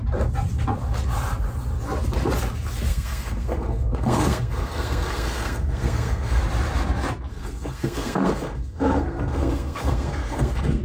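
Cardboard boxes being handled: flaps folded open and an inner box slid out, cardboard scraping and rubbing throughout, with a knock about four seconds in and another about eight seconds in.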